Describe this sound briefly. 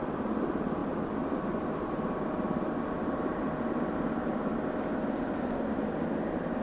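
Jet aircraft engines running steadily: a broad, even rumble with a faint steady whine over it.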